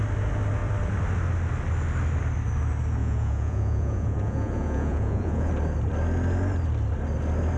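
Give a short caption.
ATV (quad bike) engine running as it is ridden along a rough dirt track. The revs rise and fall with the throttle.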